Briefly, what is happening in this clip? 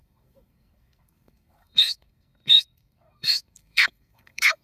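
Female grey francolins (teetar) calling.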